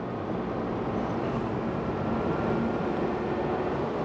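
Car running along a wet road, heard from inside the cabin: a steady engine hum under the hiss of tyres on wet pavement, growing slightly louder as the car gathers speed.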